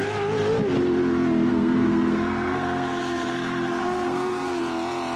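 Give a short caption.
Off-road race buggy's engine revving hard and easing off again and again as it is driven flat out around a dirt track, the pitch climbing and dropping repeatedly.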